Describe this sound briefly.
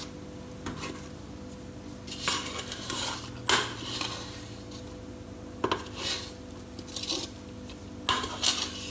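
Brownie batter being scraped out of a stainless steel mixing bowl into a metal baking pan with a spatula: irregular scrapes and sharp clinks of utensil and bowl against metal, a dozen or more scattered through the stretch.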